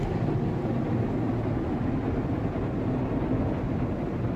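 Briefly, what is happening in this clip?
Automatic tunnel car wash heard from inside the car's cabin: water and soap spraying against the windshield and body in a steady wash of noise.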